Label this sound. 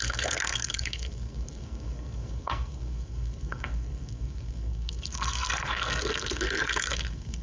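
pouring liquid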